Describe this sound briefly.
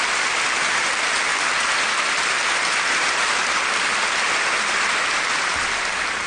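Audience applauding.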